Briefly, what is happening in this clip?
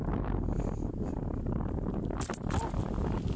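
Loud, steady wind buffeting a handheld phone's microphone from riding a bicycle.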